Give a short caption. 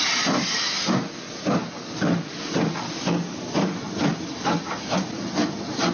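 Steam locomotive 6960 Raveningham Hall, a two-cylinder GWR Hall class 4-6-0, hissing steam loudly.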